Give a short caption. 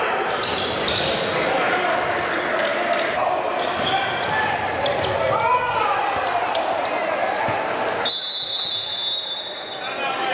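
Live basketball game sound in a gymnasium: a basketball dribbling on the hardwood court amid crowd chatter and players' voices, echoing in the large hall.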